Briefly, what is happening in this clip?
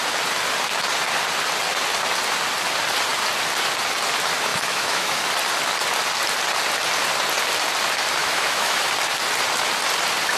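Steady rain falling, an even hiss with scattered drops ticking through it.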